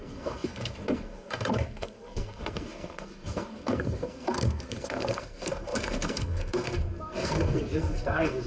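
Indistinct conversation of people in the room, with repeated clicks and clatter of plastic remote controls being picked up and handled.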